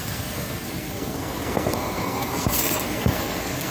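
Steady low hiss of liver frying in a pan, with four sharp knocks in the second half, spaced roughly half a second to a second apart.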